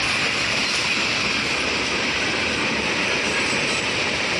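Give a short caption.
Freight train cars, mostly autoracks, rolling past close by: steel wheels running on rail, swelling louder and softer as cars go by.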